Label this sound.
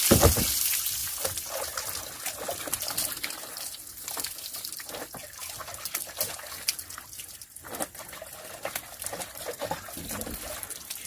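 water tap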